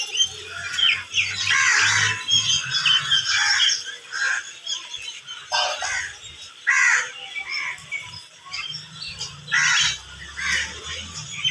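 Wild birds calling: about four loud, harsh calls a few seconds apart over softer, scattered chirping.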